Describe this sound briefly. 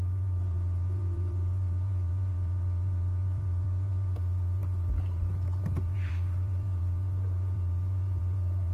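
Steady low electrical hum with a stack of faint steady overtones, like mains hum picked up on the recording.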